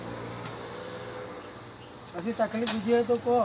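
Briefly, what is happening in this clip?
A steady low hum runs throughout.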